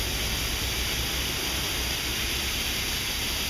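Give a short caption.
Belanger Saber SL2 automatic car wash spraying water over a car: a steady hiss of spray on the bodywork.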